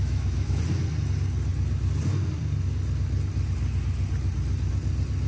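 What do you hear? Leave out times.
Oldsmobile 403 V8 on an engine stand running steadily at idle on a Holley Brawler 600 double-pumper carburetor.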